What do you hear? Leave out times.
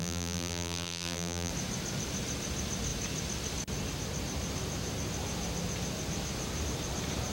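Steady hiss and low hum.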